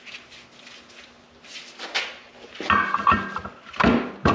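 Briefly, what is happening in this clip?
Hammer tapping on the metal of a 2005 Ski-Doo 550F's gummed-up secondary clutch to work it apart. A few single knocks come first.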